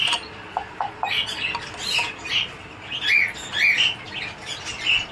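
Small parrots in an aviary squawking, short harsh calls about two a second, with a few brief clear chirps about half a second in.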